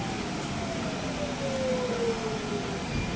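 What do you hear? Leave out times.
Steady equipment hum inside a stopped Kintetsu electric train.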